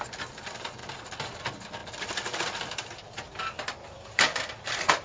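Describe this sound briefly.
Camping gear being handled and packed by hand: a run of sharp clicks and knocks.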